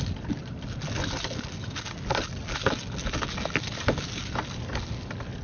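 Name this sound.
fishing reel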